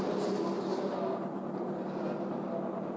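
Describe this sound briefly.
Steady hum of a train standing at a station, with faint indistinct voices in the background.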